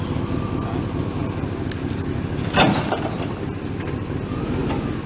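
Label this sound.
car engine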